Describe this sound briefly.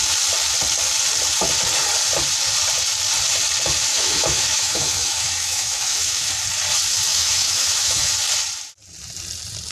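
Okra masala sizzling and frying in a nonstick kadai as it is stirred with a wooden spatula, which scrapes and taps against the pan now and then.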